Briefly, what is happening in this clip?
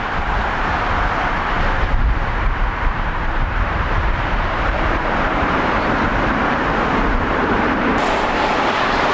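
Boeing 787 Dreamliner landing on a wet runway.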